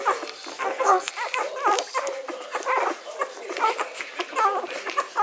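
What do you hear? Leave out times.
Three-day-old Hovawart puppies squeaking and whimpering while they suckle, many short, high squeaks overlapping one another.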